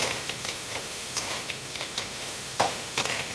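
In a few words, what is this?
frying food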